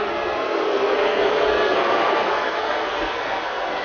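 Live arena crowd noise: many voices cheering and shouting at once, swelling a little in the middle.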